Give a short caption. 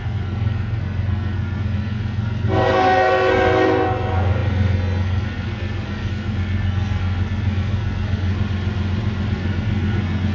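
Nathan K5HL air horn on a Norfolk Southern ES44AC diesel locomotive sounding a sequence of blasts.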